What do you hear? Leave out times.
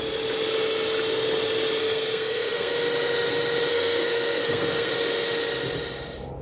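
Nasa electric hand mixer beating egg whites and sugar in a stainless steel bowl.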